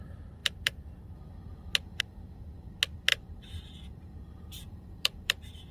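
Control buttons in a 2019 Lamborghini Urus cabin being pressed, making sharp clicks. They come as four quick double clicks about a quarter second apart, plus one single click, roughly a second between presses.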